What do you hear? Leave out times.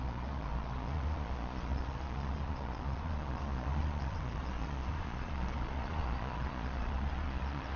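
City road traffic: cars passing on a street, a steady low rumble throughout.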